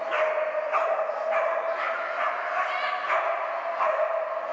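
Dog barking over and over in short, high yelps, about two a second, as it runs.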